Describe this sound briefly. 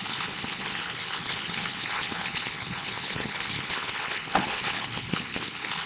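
Chapati cones sizzling as they shallow-fry in oil in a non-stick pan, with a spatula clicking and scraping against the pan as the cones are turned.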